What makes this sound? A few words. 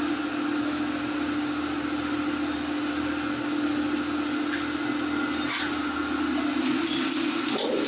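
metal tapping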